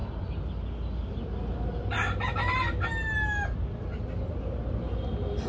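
A rooster crowing once, about a second and a half long, rising and then held on a long, slightly falling note, over a steady low background rumble.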